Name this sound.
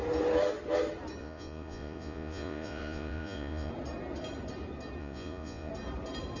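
steam whistle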